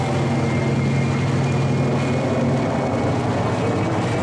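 PZL-Świdnik Mi-2 helicopter in display flight overhead: the steady, loud noise of its main rotor and twin turboshaft engines, with a thin high whine. A low hum in the sound drops away about three seconds in as the helicopter banks through a turn.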